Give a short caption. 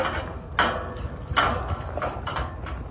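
Galvanised steel sheep hurdles rattling and scraping in a series of short bursts, metal knocking on metal, as the hurdle gate is worked open.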